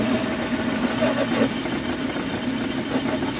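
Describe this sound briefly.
Metal lathe running steadily with a low hum as it spins a steel part.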